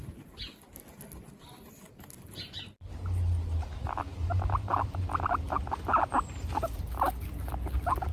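Guinea pig chewing fresh grass: quick, crisp crunching and snipping of the blades, faint at first, then close and loud after a cut about three seconds in. A low, steady rumble runs under the chewing in that second part.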